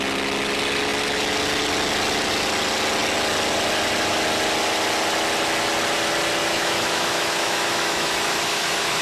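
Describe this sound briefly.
Light single-engine propeller plane's engine throttling up to full power for takeoff.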